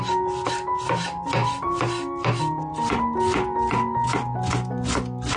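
Chef's knife shredding red cabbage on a bamboo cutting board: a steady run of chopping strokes, about two and a half a second.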